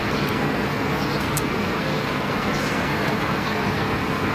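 Steady low rumble of idling engines and distant traffic, with a few faint high bird chirps.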